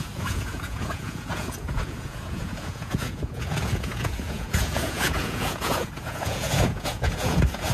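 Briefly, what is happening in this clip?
Rooftop-tent fabric rustling and zips rasping as the tent is unzipped and packed up from inside, in irregular bursts with short pauses.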